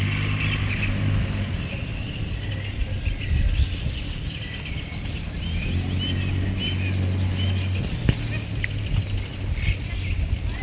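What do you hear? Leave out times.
Many small birds chirping and trilling at dusk, calls overlapping throughout.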